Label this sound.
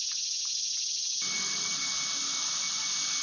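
wading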